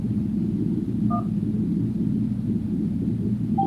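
A single short telephone keypad (DTMF) tone, two notes sounding together, about a second in, over a low steady hum. Just before the end the voicemail system's recorded voice starts through the phone's speaker.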